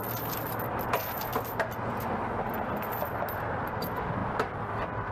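Steel tie-down chain clinking and rattling in irregular sharp clicks as it is handled and run under a vehicle's frame, over a steady low hum.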